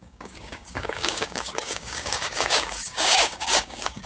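Plastic packaging rustling and crinkling as it is handled, a string of short scrapes that is loudest a little after three seconds in.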